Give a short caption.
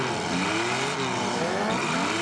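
Several four-cylinder demolition-derby car engines revving up and down over and over as the cars push and spin their wheels against each other, with a few knocks of cars hitting.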